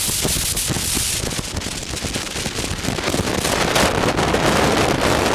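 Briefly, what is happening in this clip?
Wind rushing over a motorcycle rider's helmet-mounted camera microphone at road speed, with the motorcycle's engine buried under it. The rush swells louder for long stretches and eases between them as the bike speeds up and slows through the bends.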